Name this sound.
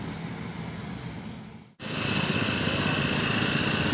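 street traffic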